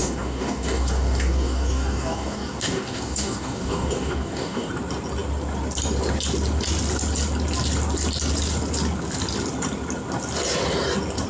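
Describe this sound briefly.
Close, wet eating sounds of rice mixed with sambar being eaten by hand: chewing and lip smacking with many short, irregular clicks, and now and then a longer, louder wet sound.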